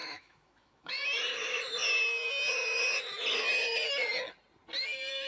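Warthog squealing in distress while a leopard holds it down and bites it: long, shrill squeals, the tail of one ending just after the start, a long one of about three seconds from about half a second in, and another near the end.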